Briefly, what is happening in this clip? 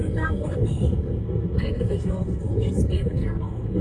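Steady low rumble of a car heard from inside the cabin, under a woman's voice talking in short stretches.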